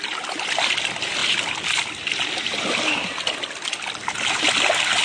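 A thin wash of sea water surging over wet sand and splashing around hands pressed into it, a steady fizzing rush dotted with small splashes.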